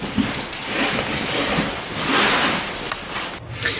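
Rustling handling noise, with a single sharp click about three seconds in.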